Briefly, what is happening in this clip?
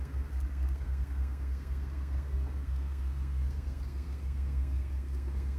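Wind buffeting the microphone outdoors: a steady, gusting low rumble.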